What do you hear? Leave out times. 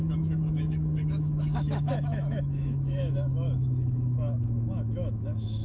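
Toyota Corolla T Sport's 1.8-litre 2ZZ-GE four-cylinder, heard from inside the cabin, revving hard through the gears. The note climbs, drops sharply at each of three upshifts, and after the last one falls steadily as the car eases off. The run pulls the engine up into its VVTL-i high-lift cam range.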